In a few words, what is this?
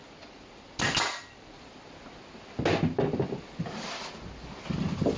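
nail gun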